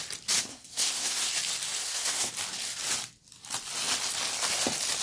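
Plastic wrapping and tissue paper crinkling and rustling as a pair of shoes is unwrapped by hand, with two brief pauses, just before half a second in and around the middle.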